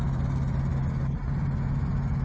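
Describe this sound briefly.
Kenworth semi truck's diesel engine idling: a steady low drone that holds an even pitch throughout.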